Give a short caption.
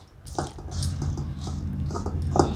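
Silicone spatula stirring mashed raw banana and spice powder in a stainless steel bowl: scattered soft taps and scrapes against the metal.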